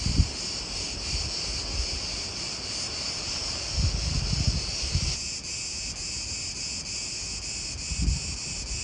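Cicadas buzzing in a steady high chorus, with wind buffeting the microphone in low gusts now and then. The chorus shifts in pitch and texture about five seconds in.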